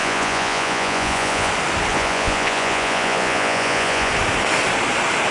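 Steady rush of a distant mountain river, with a few faint low wind buffets on the microphone.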